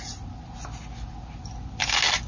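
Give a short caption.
Paper cards and clear plastic pocket sleeves rustling and scraping as they are handled and slid in and out of a pocket letter.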